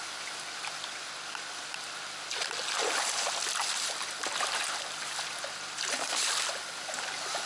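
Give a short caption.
Steady rain on the boat and lake, with scattered sharp ticks of raindrops hitting the camera, and several short surges of splashing noise.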